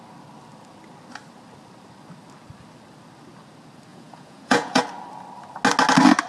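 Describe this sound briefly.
Log cracking apart under the wedge of a manual hydraulic log splitter.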